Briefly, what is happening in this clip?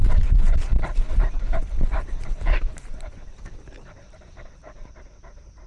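A dog panting fast and close to the microphone, in a quick steady rhythm.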